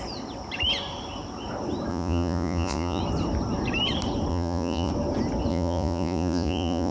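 Small birds chirping and calling repeatedly, with a few quick down-slurred calls, over a low, steady background rumble.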